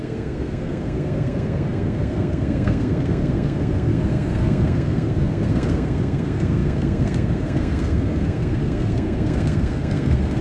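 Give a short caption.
The Boeing 787-8's General Electric turbofans spool up to takeoff thrust, heard from inside the cabin.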